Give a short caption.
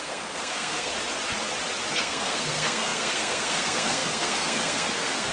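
Steady rushing of sea water washing through a rocky cove.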